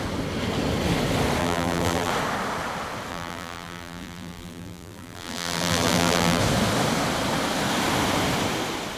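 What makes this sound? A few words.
ocean waves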